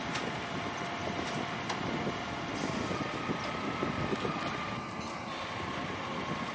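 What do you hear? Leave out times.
Fire engines running at the scene.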